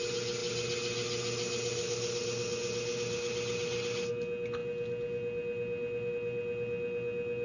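Scimech flat-hone shear sharpening machine running with a steady hum while a texturizing shear blade is honed against its spinning flat disc: an even grinding hiss for about four seconds that stops suddenly as the blade is lifted off, followed by a light click, the motor humming on.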